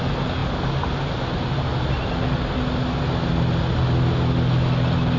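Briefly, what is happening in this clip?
A steady low engine drone with a constant rushing noise behind it; the hum comes and goes slightly in strength.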